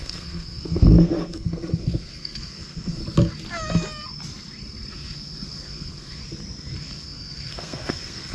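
Stray cat meowing once, briefly, about three and a half seconds in. About a second in comes a louder, low-pitched sound, and there are scattered footsteps on gravel and a faint steady high whine.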